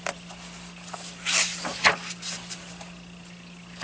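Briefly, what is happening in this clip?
Pages of a paperback colouring book being turned and smoothed flat by hand.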